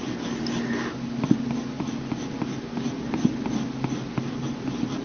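Colored pencil scratching faintly on coloring-book paper in many short, quick shading strokes, pressed down and lifted in turn.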